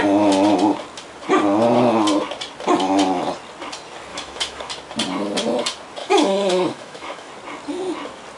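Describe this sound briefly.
A Bedlington terrier making funny whining, grumbling vocal noises.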